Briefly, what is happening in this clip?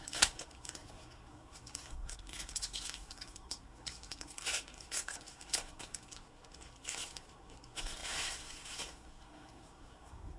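Foil wrappers of 2021 Upper Deck Goodwin Champions trading-card packs being torn open and crinkled by hand, in short, scattered rips and rustles.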